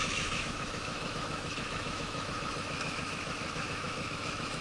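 Boat outboard motor running steadily, a constant drone with a faint steady whine.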